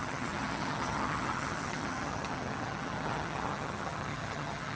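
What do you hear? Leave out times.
Road traffic noise: cars passing on a street, a steady hiss of tyres and engines that swells and eases as vehicles go by.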